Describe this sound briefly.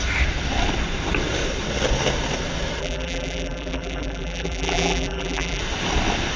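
Longboard wheels rolling over city asphalt, a steady rumble.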